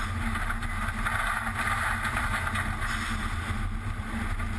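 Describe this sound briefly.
Subaru WRX STI's turbocharged flat-four engine running steadily under way, with tyre and wind noise, picked up by a camera mounted on the outside of the car.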